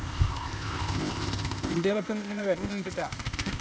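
Steady rumble of road traffic on a highway, with a man talking briefly in the middle.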